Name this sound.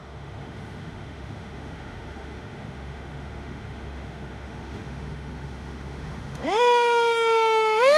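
siren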